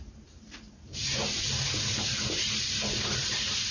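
A steady hiss that starts about a second in.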